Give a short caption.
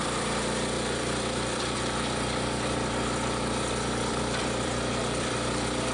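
Multi-blade chopper-shredder grinding machine running steadily, a constant mechanical hum made of several steady tones that never pauses.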